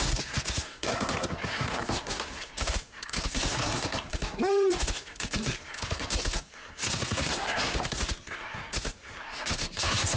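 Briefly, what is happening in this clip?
Heavy gunfire: rapid, near-continuous shots with brief lulls.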